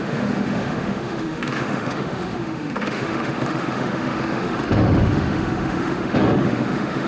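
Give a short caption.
Tractor engine running steadily at an even pitch.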